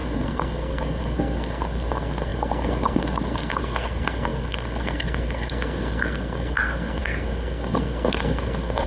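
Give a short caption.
Bedlington terrier eating a soft dog cake close to the microphone: irregular licking and chewing clicks.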